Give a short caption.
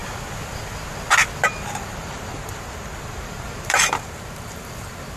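A metal spoon knocking and clinking against an aluminium cooking pot and bowl as cooked rice is scooped out.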